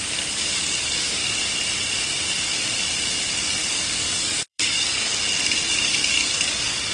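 Brass aeolipile (Hero's steam engine) spinning at high speed, its steam jets giving a steady hiss with a faint high whine. The boiler is nearly dry, the last of the water building up a little more pressure. The sound drops out for an instant about halfway through.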